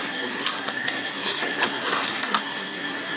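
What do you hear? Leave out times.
Long metal utensil stirring fried pork-fat cracklings in a steel stockpot of hot lard: a wet churning with scattered clinks against the pot.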